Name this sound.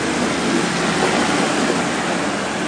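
train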